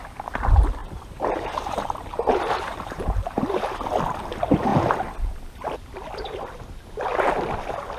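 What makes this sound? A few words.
wading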